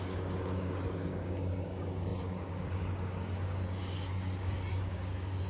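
A steady low hum of an engine or motor running, even in level.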